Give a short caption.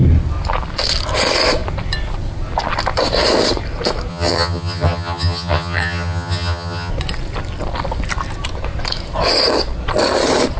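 Close-miked mouth sounds of a person eating black-bean-sauce noodles: wet chewing and smacking throughout, with several longer slurps as mouthfuls of noodles are drawn in.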